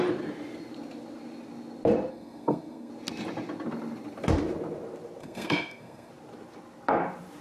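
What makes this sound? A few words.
objects handled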